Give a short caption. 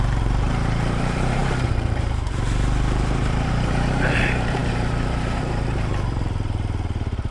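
Motorcycle engine running continuously, its pitch rising and falling as the throttle changes.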